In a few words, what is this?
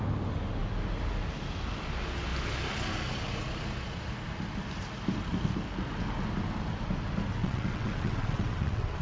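traffic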